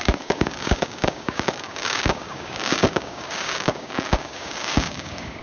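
Aerial fireworks going off: many sharp bangs in quick succession, with several stretches of crackling and hiss from bursting shells.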